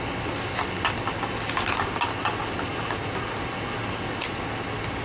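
A cat batting a plastic ball-track toy: a quick run of light plastic clicks and rattles lasting about two seconds, then one more click a little later, over a steady hiss.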